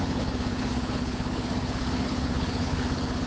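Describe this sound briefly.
An engine idling steadily: an even hum with a fast, regular pulse and no change in speed.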